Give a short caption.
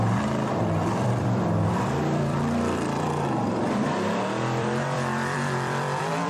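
Rock bouncer buggy's engine revving up and down again and again as it claws up a steep rocky hill.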